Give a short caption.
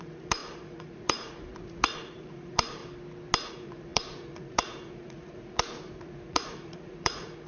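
Soft-face hammer striking a hardened round-nosed bob punch held on the hot steel of a forged oak leaf, fullering the leaf's lobes.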